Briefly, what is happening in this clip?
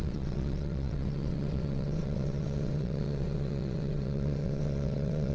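Yamaha MT-07's parallel-twin engine through a Yoshimura exhaust, under way.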